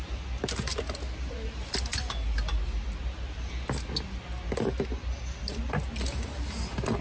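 Irregular clicks and light rattles of wiring-harness connectors and plastic being handled under a car dashboard, over a steady low hum.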